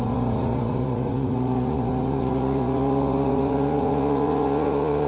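Mazda Miata's inline four-cylinder engine and exhaust heard from inside the cabin, pulling steadily under acceleration, its pitch rising slowly.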